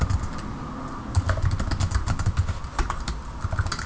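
Computer keyboard typing, faint: a quick, irregular run of keystrokes as a line of code is typed.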